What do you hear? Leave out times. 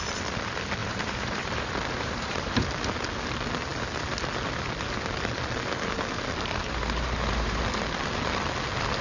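Steady rain falling on the lake surface, an even hiss with no break.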